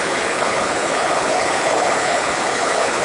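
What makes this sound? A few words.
hair dryer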